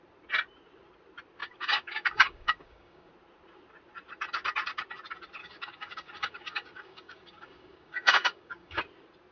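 Hard plastic clicking and scratching as a push-button actuator is handled and fitted into a plastic push-button enclosure. Scattered sharp clicks give way to a dense run of small rapid clicks in the middle, then one louder click and a last single click near the end.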